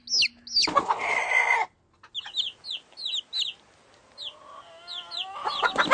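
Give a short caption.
Chickens.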